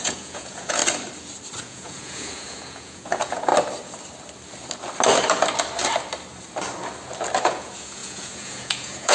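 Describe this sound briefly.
Clear plastic blister packaging and its cardboard insert being handled and pulled open: irregular crackling and rustling with sharp plastic snaps.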